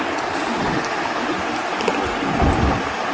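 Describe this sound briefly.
A few light clicks of a steel spoon against an aluminium pressure cooker as salt is tipped into soaked lentils in water, over a steady background hiss.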